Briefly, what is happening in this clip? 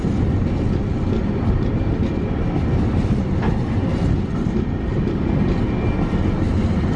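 Tasrail container freight train's wagons, loaded with shipping containers, rolling past: a steady rumble of steel wheels running on the rails.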